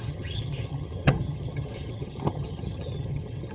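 Groundnut and egg stew simmering under the lid of an enamelled cast-iron pot, a low steady sound, with a sharp knock about a second in and a lighter one a little past halfway.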